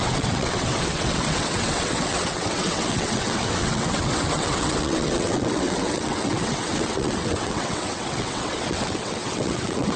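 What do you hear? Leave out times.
Street traffic.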